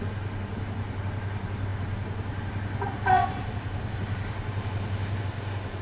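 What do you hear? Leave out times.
Steady low rumble of a moving passenger train heard from inside the carriage.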